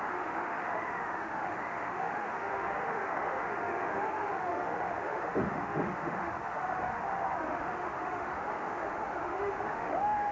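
Large arena crowd cheering and shouting, a steady roar with single voices yelling above it and a couple of louder shouts about halfway through.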